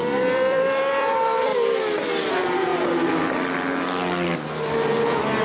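Several racing sport motorcycles running at high revs on a track, their engine notes overlapping and rising and falling in pitch as they accelerate and pass. The sound changes abruptly about four seconds in, then one engine note falls steadily in pitch near the end as a bike goes by.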